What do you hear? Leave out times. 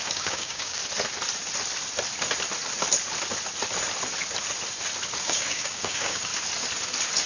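Rain falling on a koi pond's water: a steady patter of many small drops hitting the surface.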